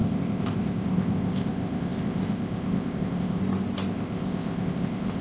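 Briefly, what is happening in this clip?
Chewing and biting on fried chicken lollipop, heard as a few short sharp mouth clicks.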